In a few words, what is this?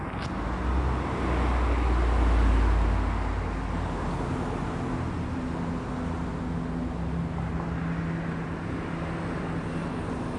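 traffic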